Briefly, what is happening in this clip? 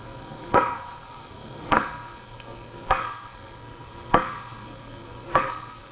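Felling wedges being driven into a tree's back cut with blows from the back of an axe. A few light taps come first.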